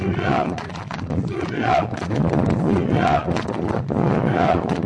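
A crowd of Serbian football fans chanting a repeated shouted phrase about once every second and a half, with hand claps.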